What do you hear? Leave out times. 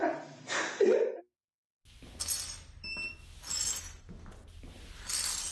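A broom sweeping a hard floor in several long strokes, with a few short ringing clinks of glass among the swishes.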